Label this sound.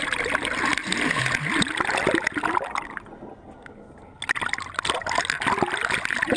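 water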